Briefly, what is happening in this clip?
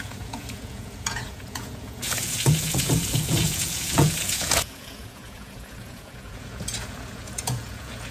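Buldak noodles and sauce simmering and sizzling in a frying pan over a gas burner while being stirred with chopsticks.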